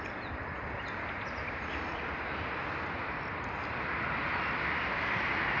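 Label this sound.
ambient noise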